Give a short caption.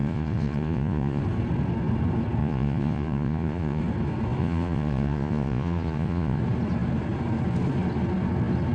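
A car driving at road speed, heard from inside the cabin: a steady low drone of engine and tyre noise.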